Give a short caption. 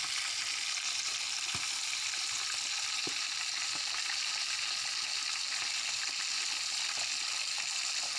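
A whole fish shallow-frying in a little oil in a nonstick pan.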